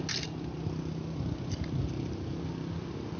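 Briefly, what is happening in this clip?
Steady low outdoor rumble of background noise.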